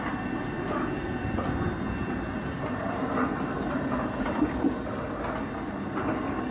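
Beninca Turbo 624 24-volt sliding-gate motor running, driving the gate along its track with a steady mechanical noise. Two sharp clicks close together about four seconds in.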